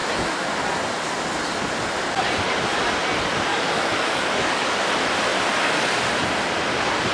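Steady rush of surf breaking and washing up the beach, with a small step up in level about two seconds in.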